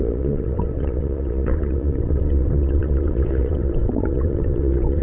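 Muffled underwater sound from a submerged camera: the sportfishing boat's engine heard through the water as a steady low rumble with a steady hum, and scattered small clicks.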